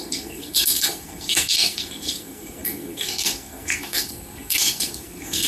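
A cat chewing raw fish giblets from a plate: faint, short, irregular chewing clicks, the loudest a little past four and a half seconds in.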